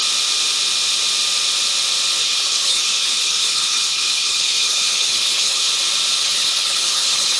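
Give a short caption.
Belt grinder running with a steel sword blade pressed against its small contact wheel, grinding the fullers: a steady high hiss with a few thin steady tones.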